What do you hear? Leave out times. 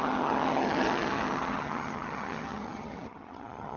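Mercedes-Benz CLS driving past, its engine and tyre noise swelling to a peak and fading away.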